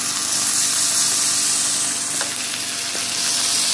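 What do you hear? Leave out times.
Chocolate fudge sauce and a brownie sizzling on a heated cast-iron skillet.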